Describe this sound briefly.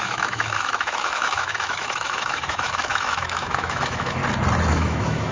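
Electric RC car's motor and gears running as it drives its plow over packed snow and ice: a steady whine with rattling, getting gradually quieter as the car moves away.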